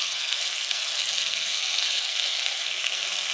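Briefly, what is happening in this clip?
Sabudana batter sizzling in hot ghee in a kadhai as it is poured in and spread.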